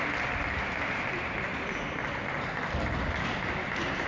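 Table tennis hall ambience: a steady clatter of many balls ticking on tables and bats from surrounding play, with indistinct voices and a dull low bump about three seconds in.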